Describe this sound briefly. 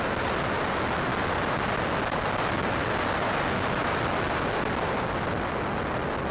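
Steady rushing hiss from the RC plane's onboard FPV audio.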